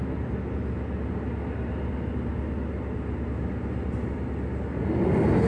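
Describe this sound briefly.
The Victory pirate ship's engine heard on board, a steady hum over a low rumble.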